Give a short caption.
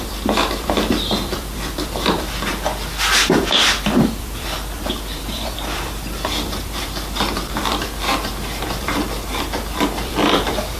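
Handling of a glued-up wooden box and a ratcheting band clamp on a wooden workbench: irregular knocks, clicks and rubbing as the strap is fitted and tightened around the box.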